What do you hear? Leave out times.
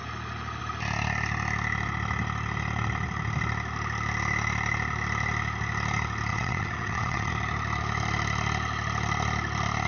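Diesel tractor engine running under load while pulling a rotavator through dry stubble, getting steadily louder as it comes closer.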